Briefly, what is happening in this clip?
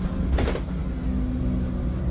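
Mercedes-Benz O500LE city bus under way, heard from inside the passenger cabin: a steady engine and road drone whose engine note shifts pitch a few times.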